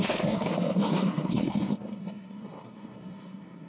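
Blackboard duster rubbed across a chalkboard in several quick scrubbing strokes, erasing the writing. The strokes stop about halfway through.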